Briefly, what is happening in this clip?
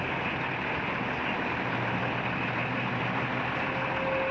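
1997 International 8200 truck's diesel engine idling steadily.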